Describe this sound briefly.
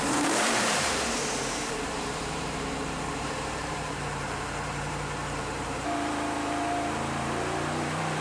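Twin-turbocharged 454 cubic inch LS V8 running on an engine dyno. It idles, is revved in several quick blips.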